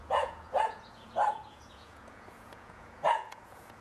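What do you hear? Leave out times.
A dog barking off and on, about a dozen sharp single barks at uneven intervals, some in quick pairs.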